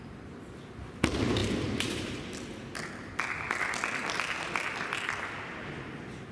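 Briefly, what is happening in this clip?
Kendo bout in a gymnasium.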